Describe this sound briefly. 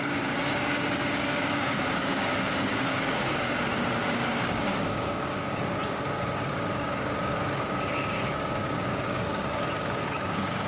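Diesel engine of a Mitsubishi Canter dump truck running while its hydraulic tipper bed is raised to dump soil.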